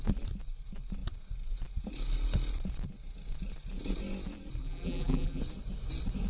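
A dirt bike rolling slowly downhill over a rough dirt trail, heard from a camera mounted on the bike: a low, steady rumble with many short knocks and rattles as it goes over bumps, with brief hissy rushes now and then.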